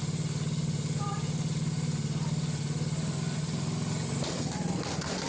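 Small quad bike engine idling steadily with a fast, even pulse. About four and a half seconds in, the steady note breaks up and turns rougher.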